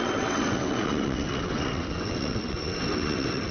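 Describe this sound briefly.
Bombardier Challenger business jet's two rear-mounted turbofan engines at takeoff power.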